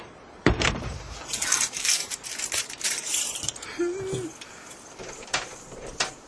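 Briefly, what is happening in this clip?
Light clattering and rustling.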